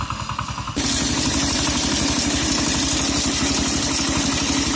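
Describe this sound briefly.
Kentavr MB 1010DE-6 walk-behind tractor's single-cylinder 10 hp diesel engine running steadily while the machine drives along, with a fast, even firing beat.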